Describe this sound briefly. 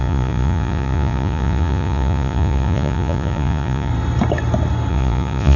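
Cooking oil poured from a plastic bottle into a glass measuring cup, over a steady low hum.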